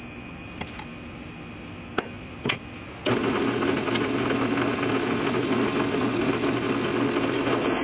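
A few light clicks of steel pieces being handled, then, about a third of the way in, a drill press starts suddenly and runs steadily. Its twist drill is set to enlarge a hole in a steel gusset plate clamped to square steel tube.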